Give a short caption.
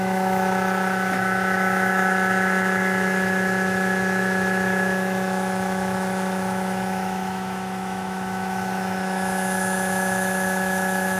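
A homemade neodymium-magnet motor/generator running, with a steady electrical hum at one unchanging pitch.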